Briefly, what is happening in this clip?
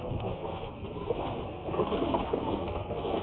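Small waves lapping and splashing around a kayak, an irregular sloshing with no steady rhythm.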